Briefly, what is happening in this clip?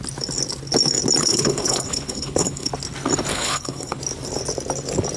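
Cats pawing and scrabbling at a round cardboard scratcher toy, with the ball trapped inside it rolling and rattling.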